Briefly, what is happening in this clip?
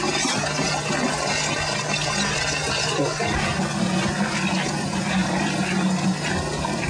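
Spring water running steadily from open pipe spigots and splashing onto the gravel below.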